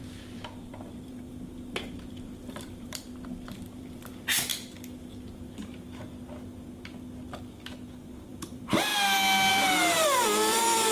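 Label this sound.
sander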